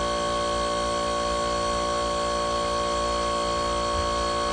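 Iwata Hammerhead Shark oil-lubricated airbrush compressor running with a steady, even hum. It is in sound working order after years of heavy use.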